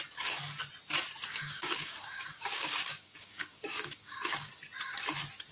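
Wooden spatula stirring and turning fried bread gulab jamun balls in sugar syrup in a pan, with repeated irregular scrapes and light taps against the pan.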